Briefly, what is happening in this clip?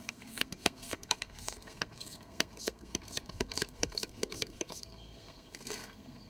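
Hand-pump pressure sprayer on a plastic bottle being worked by hand.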